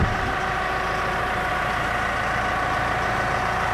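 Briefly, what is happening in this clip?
Tractor diesel engine idling steadily, with a constant whine over the running.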